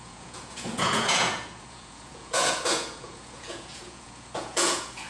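Kitchen clatter: several sharp knocks and clanks of dishes and cabinetry being handled, the loudest about two and four and a half seconds in.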